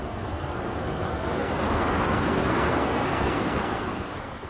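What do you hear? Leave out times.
Small ocean waves breaking and washing up a sandy beach.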